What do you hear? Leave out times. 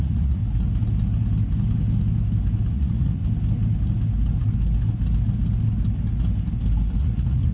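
Built small-block Chevy 350 V8 in a 1985 Chevrolet C10 pickup idling steadily and loudly, its exhaust running through long-tube headers into Cherry Bomb glasspack mufflers dumped ahead of the rear.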